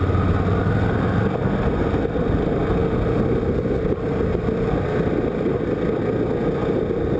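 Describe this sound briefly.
KTM motorcycle engine running as the bike rides slowly along a gravel lane, its note shifting with the throttle, over a steady haze of tyre and wind noise.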